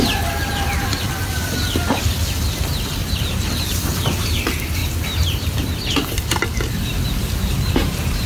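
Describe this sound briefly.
Chicks peeping in many short, falling chirps and a hen clucking, over a faint sizzle of hot frying oil. Scattered sharp clicks come from metal tongs and a wire strainer knocking against a steel wok as fried chicken feet are lifted out.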